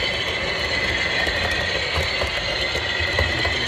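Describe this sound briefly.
HO scale model passenger train running on its track: a steady rolling whir with scattered light clicks of the wheels over the rail joints.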